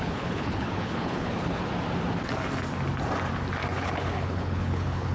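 A steady low hum of outdoor background noise, with a few light clicks and crunches about halfway through.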